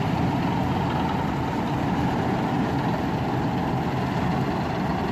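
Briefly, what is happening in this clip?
Kartar 4000 combine harvester's diesel engine running steadily, a continuous heavy drone with the machine's mechanical rattle over it.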